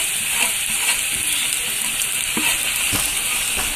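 Grated coconut frying in coconut oil in a kadai, a steady sizzle, with a few light taps and scrapes as the rest of the coconut is scraped out of a steel bowl into the pan.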